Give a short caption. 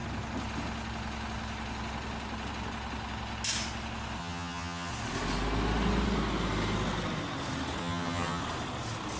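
Garbage truck's diesel engine running steadily, with three short, sharp hisses of air brake release.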